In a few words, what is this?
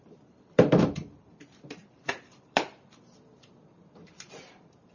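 ice chest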